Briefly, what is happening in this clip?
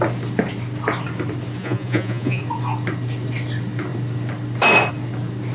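Knife and ruler working a tray of layered baklava, making scattered light taps, scrapes and clinks as the pastry is cut into diamonds.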